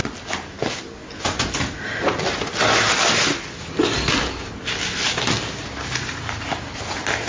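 A brief frying sizzle cuts off just after the start, followed by grey fabric storage boxes being unfolded and handled: irregular rustling of stiff fabric and board panels with scattered light taps.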